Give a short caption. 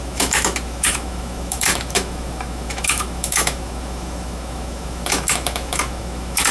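Computer keyboard keys tapped in short, irregular clusters.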